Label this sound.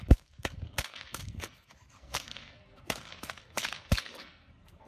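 stock whip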